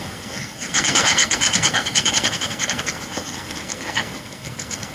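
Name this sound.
coloured pencil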